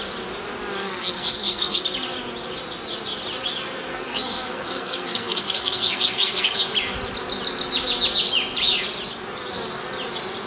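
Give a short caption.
Many honeybees buzzing at a hive entrance: a steady low hum of wings as they land, crowd the entrance and take off.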